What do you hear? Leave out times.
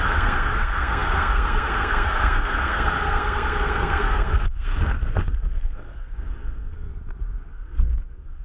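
Freefall wind blowing hard over the camera microphone during a skydive from a hot-air balloon.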